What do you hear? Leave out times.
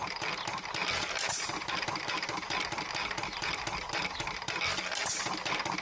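A 1 1/2 HP Worthington single-cylinder hit-and-miss engine running on its flywheels with a steady mechanical clatter.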